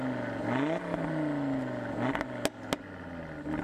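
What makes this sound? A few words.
car exhaust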